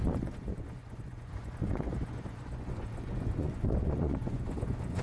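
Wind buffeting the microphone: a low, gusty rumble that swells and eases several times.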